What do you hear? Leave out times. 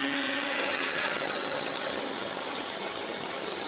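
Routech OIKOS CNC beam-processing centre: its circular saw blade cuts a timber beam.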